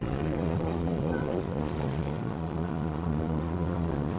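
Iyo Railway train running on its line, heard aboard the carriage: a steady low rumble of wheels on rail and running gear that starts suddenly a moment in.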